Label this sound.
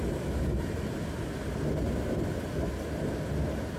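thunderstorm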